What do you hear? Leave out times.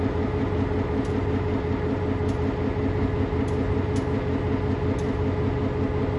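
Diesel-electric locomotive idling, its engine holding one steady, unchanging note.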